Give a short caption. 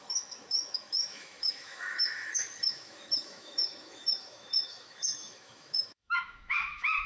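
A string of different bird and animal calls.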